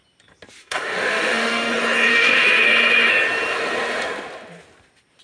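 Electric hand mixer switched on about half a second in, its beaters whirring steadily through cake batter in a steel bowl, then winding down and stopping near the end.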